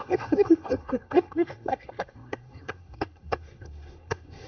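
Men laughing helplessly: short high giggles through about the first second, then fading to quieter, scattered breathy laughs and small clicks.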